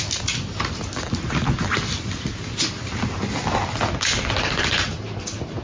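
Small dog scrabbling and bouncing on sofa cushions and blankets: faint rustling of fabric and the patter of paws, with scattered soft clicks and scuffs.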